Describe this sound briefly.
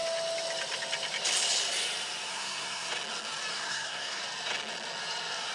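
Pearl drum kit played continuously in a full rock beat.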